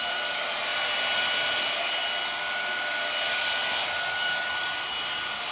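Havells HD3276 2000-watt hair dryer running steadily: an even rush of blown air with a high motor whine held on top.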